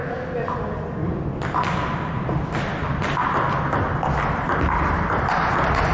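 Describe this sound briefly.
Celluloid-type table tennis ball struck by rubber bats and bouncing on the table in rallies: short, sharp pings and knocks at irregular intervals, over a background of voices in the hall.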